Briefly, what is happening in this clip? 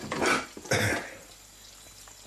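Kitchen tap running a thin stream of water into a bowl in the sink, a faint steady trickle.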